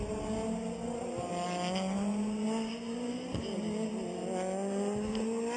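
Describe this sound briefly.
Race car engine accelerating hard through the gears, its pitch climbing steadily and dropping back sharply at each upshift, several times over.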